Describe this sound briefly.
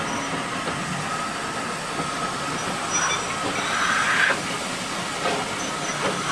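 Steam saddle-tank locomotive and a vintage North Eastern Railway carriage rolling slowly over yard trackwork during shunting.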